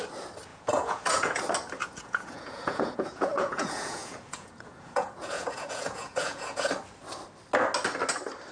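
Hand plane shaving the end grain of a pine block in a run of short rasping strokes. Two sharp knocks come near the end.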